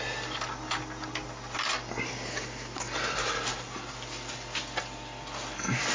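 Scattered light clicks and scrapes of the plastic housing, metal bracket and circuit board of an opened Pioneer CDJ-800 mk2 being handled and prised apart, with one sharper click about two seconds in, over a steady low hum.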